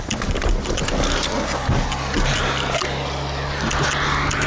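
Car engine idling steadily, with scattered knocks and rustles from the handheld camera being moved. There is a sharp click about three seconds in.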